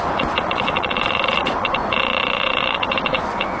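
Geiger counter clicking, the clicks quickening into a continuous buzz for about a second and then thinning out again: a radiation detector reading a strongly active sample.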